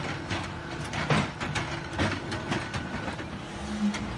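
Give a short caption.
Zenith 913 mobile egg-laying concrete block machine running through a brick-making cycle: a loud, steady mechanical hum and rattle.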